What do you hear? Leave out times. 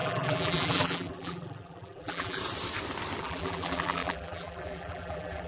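Stick arc welding from a just-repaired Izumi Max 120 inverter welder.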